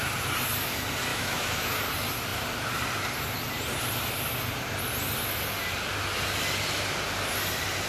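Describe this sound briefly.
Electric 1/10-scale RC touring cars racing, their motors giving high-pitched whines that rise and fall again and again as the cars accelerate and brake through the corners. A steady low hum runs underneath.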